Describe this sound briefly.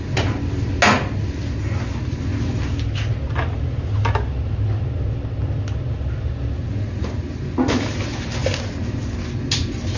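Kitchen work sounds: a steady low hum under scattered clicks, knocks and brief clatters of utensils and containers being handled.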